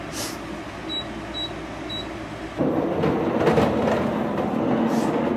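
Dehumidifier running with a steady fan noise, its control panel beeping four times as its buttons are pressed; about halfway through the running noise steps up louder.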